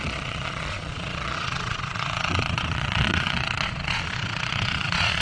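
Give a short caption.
Dirt bike engines heard from a distance.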